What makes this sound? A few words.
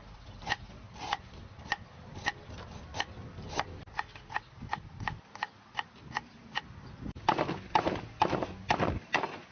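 knife chopping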